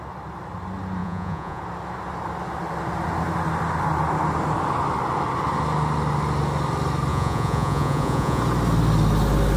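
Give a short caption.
Fire engine's diesel engine and tyres growing louder as the truck approaches.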